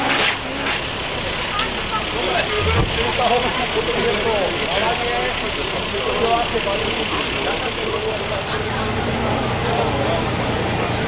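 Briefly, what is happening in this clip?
A rally car's engine revving as it slides through a tyre chicane.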